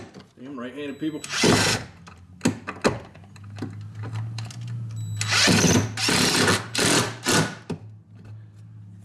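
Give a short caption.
Cordless DeWalt drill driving long screws through a 2x4 support into the wall, in repeated bursts of motor whine.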